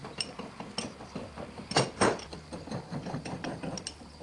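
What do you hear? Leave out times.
Steel lead screw of a Wilton bench vise being spun in by its handle, threading into the nut with a run of irregular small metallic clicks and clinks.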